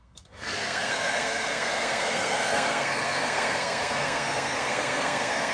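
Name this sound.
hair dryer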